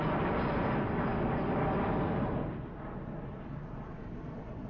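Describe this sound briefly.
Jet airliner taking off and climbing.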